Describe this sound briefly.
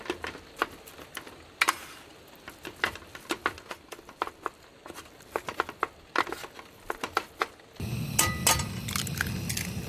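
Breakfast cooking: eggs frying in a pan while metal utensils click and clink against the pan and dishes.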